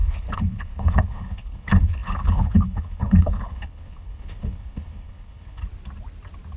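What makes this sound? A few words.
kayak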